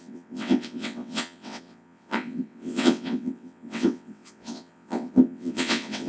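Chef's knife cutting peeled raw potatoes into large cubes on a wooden cutting board: irregular knocks of the blade through the potato onto the board, a few a second, with a short pause about one and a half seconds in.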